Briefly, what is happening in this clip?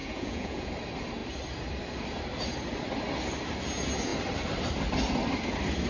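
Freight train cars rolling past close by: a steady, loud noise of steel wheels running over the rails, unbroken throughout.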